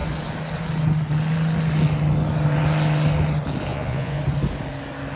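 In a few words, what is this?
engine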